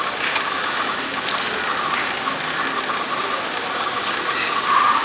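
Garden ambience: a short, high bird call repeated three times, a few seconds apart, over a steady insect chirring.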